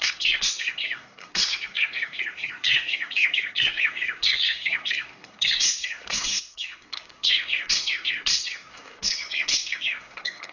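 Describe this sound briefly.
Budgerigars chattering and warbling during mating.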